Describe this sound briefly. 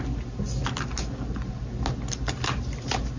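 Serama bantam roosters pecking at napa cabbage leaves.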